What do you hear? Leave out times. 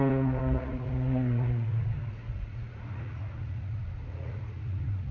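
Aerobatic display plane's engine passing overhead, its note falling steadily in pitch as it goes by. A steady low drone carries on after the pitch drop.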